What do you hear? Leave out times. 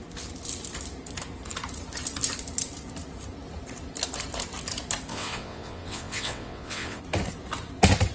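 Metal spoons scraping and clicking against pineapple flesh and rind as halved pineapples are scooped out. A run of small clicks.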